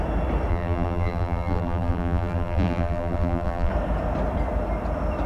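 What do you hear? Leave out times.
Union Pacific freight train rolling past at close range: a steady heavy rumble with a constant mid-pitched tone and faint brief high squeaks.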